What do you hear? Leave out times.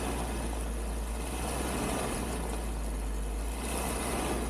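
ATV (quad) engine running steadily while being ridden, heard from the rider's seat, its sound dipping briefly a few times.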